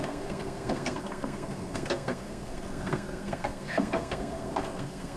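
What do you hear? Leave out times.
Gauge 1 brass model of the DR class 18.2 steam locomotive 18 201 running on its test track: the motor and gear drive whir, with many small clicks from the wheels on the rails.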